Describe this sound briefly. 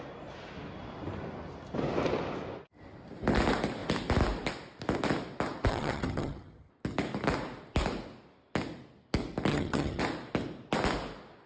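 A string of firecrackers set on the ground bursting.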